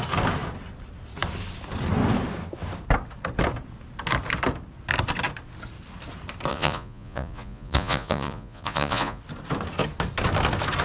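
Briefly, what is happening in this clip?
Hard plastic nursery trays knocking and clattering as they are lifted, nested into other trays and set down, with irregular thunks throughout.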